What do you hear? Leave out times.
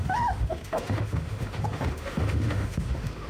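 A litter of 24-day-old Labrador Retriever puppies squeaking and whimpering: many short, high squeaks scattered throughout, over soft knocks and scuffling as the puppies move about.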